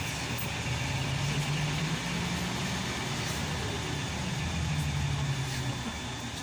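Scania K340EB coach's five-cylinder diesel engine heard from inside the passenger cabin under way, a low drone that swells about a second in and again about five seconds in, then eases off near the end.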